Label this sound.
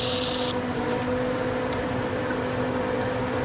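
welder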